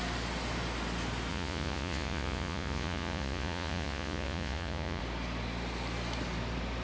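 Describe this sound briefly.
Steady low drone of a helicopter flying over the town, blended with the hum of street traffic.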